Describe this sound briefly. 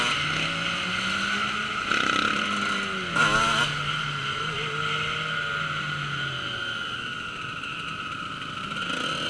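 Motorcycle engines on a group ride, the ridden dirt bike's engine running steadily, with its revs repeatedly climbing and dropping as it accelerates and shifts.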